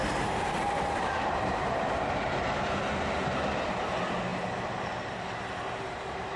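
Steam train hauled by Black 5 locomotives passing, loudest about half a second in and then fading gradually as it draws away.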